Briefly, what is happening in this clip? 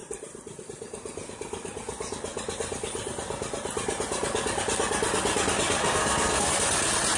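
A motor vehicle engine passing by.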